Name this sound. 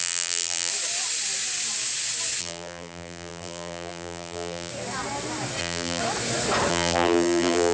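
steam locomotive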